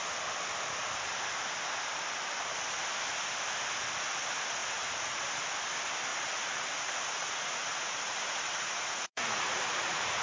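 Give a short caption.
Waterfall and stream water rushing steadily over rock slabs in a shallow cascade.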